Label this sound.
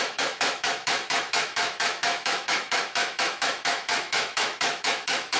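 hammer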